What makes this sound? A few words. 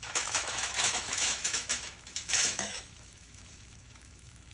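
aluminium foil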